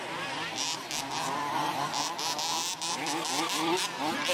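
Several radio-controlled 2WD off-road buggies racing at once, their motors rising and falling in pitch as they accelerate and brake around the dirt track. Short hissy bursts come and go over the motor whine.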